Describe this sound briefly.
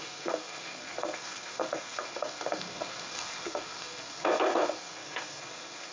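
Chopped vegetables sizzling in oil in a frying pan while a wooden spatula stirs them, scraping and knocking against the pan in irregular strokes.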